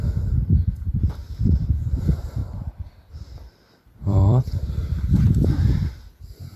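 Rubber boots treading down freshly dug loose soil around a newly planted sapling: a run of soft, dull thumps and crumbling of earth underfoot, with a short vocal sound about four and a half seconds in.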